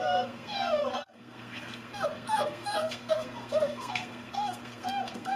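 Alaskan Noble Companion Dog puppies whining: a quick string of short, high, rising and falling whines, several a second, with a brief break about a second in.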